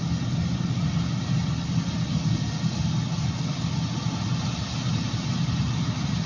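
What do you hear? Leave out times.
Claas Lexion combine harvester running while it cuts with its draper header.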